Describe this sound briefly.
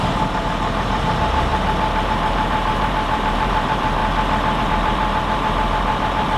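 Diesel engine of the NS 41 'Blauwe Engel', a vintage diesel-electric railcar, running as the train sets off.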